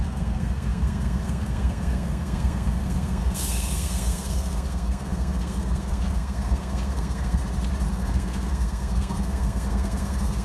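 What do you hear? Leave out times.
Diesel-electric freight locomotives idling with a steady low drone.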